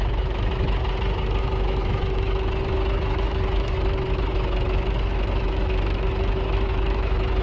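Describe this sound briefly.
1938 Fordson Model N's 4.4-litre four-cylinder TVO engine running steadily while the tractor pulls a two-furrow trailed plough.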